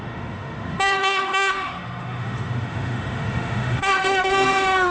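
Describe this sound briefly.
American-built diesel locomotive sounding its horn as it approaches at speed with Talgo coaches.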